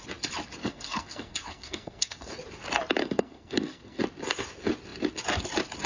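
Ice being chewed and crunched close to the microphone: a dense, irregular run of crisp crunches.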